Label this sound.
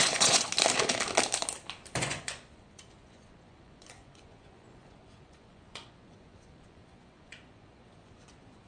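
plastic bag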